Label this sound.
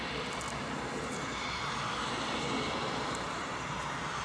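jet engine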